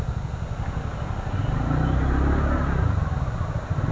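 TVS NTorq 125 scooter's single-cylinder engine running as it rolls slowly through stop-and-go traffic. It is a steady low rumble that gets slightly louder in the middle.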